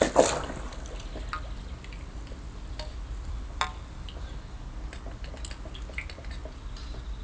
H2Orchester des Mobilen Musik Museums - Instrument Plumps und Plopp Stäbe - temporärer Standort - VW Autostadt
weitere Informationen unter